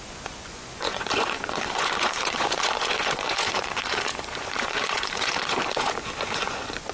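Clear plastic zip-top bag crinkling and rustling as a hand works in it for shredded cheese. The rustling starts about half a second in, comes in irregular rustly spells full of small sharp crackles, and stops shortly before the end.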